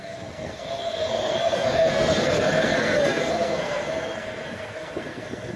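DB Class 185 electric locomotive (Bombardier TRAXX) running light past at speed, its traction equipment giving a steady whine over the wheel and rail rumble. The sound builds to its loudest about one and a half to two and a half seconds in, drops a little in pitch as the locomotive goes by, and fades as it moves away.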